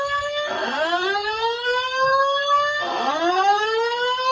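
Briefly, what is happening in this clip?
Simplex 4100ES voice evacuation system sounding its whoop alert tone through its speakers.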